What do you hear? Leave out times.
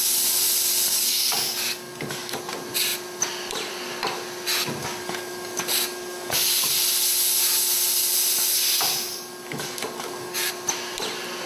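Electroimpact semi-automatic C-frame riveter cycling through a fastening sequence.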